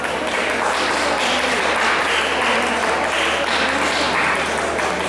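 Spectators applauding with steady clapping.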